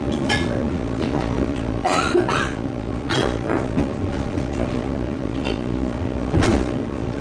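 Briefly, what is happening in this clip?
Dishes and cutlery clinking and knocking as a dishwasher is unloaded and the dishes are put away: scattered sharp clinks with gaps between them, over a steady low hum.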